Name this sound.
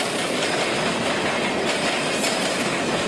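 freight train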